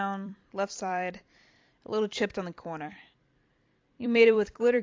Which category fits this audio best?
Speech > Solo speech